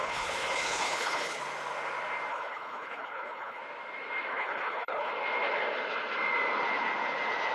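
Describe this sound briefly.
Airbus A320 jet airliner on landing approach passing low by.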